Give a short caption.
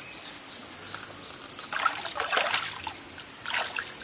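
A steady, high-pitched insect chorus over trickling stream water.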